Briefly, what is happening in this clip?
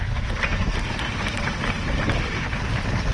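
Steady rushing of a dog sled's runners gliding over packed snow, mixed with wind rumbling on the microphone, with a few faint ticks and knocks from the sled.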